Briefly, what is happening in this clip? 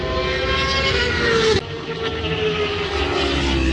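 High-revving sport motorcycle engine on a race track.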